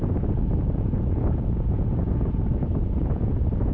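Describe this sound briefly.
Wind rumbling on the microphone during steady rain, with many small drops ticking close by.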